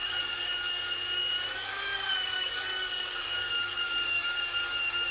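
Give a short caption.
Corded electric drill fitted with a wire wheel brush, running at speed and scouring a motorcycle swingarm.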